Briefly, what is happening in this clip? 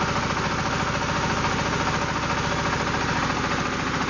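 Band sawmill machinery running steadily: a continuous engine-like drone with a fast, even pulse.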